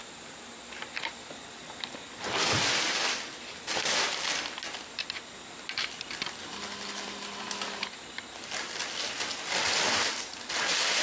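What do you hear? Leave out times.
A cat at play: repeated bursts of rustling and scrambling.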